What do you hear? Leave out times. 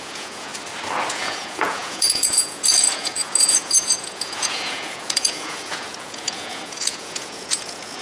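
Steel milling-machine strap clamps, with their bolts and nuts, being handled and set down on a wooden workbench: a series of sharp knocks and clunks.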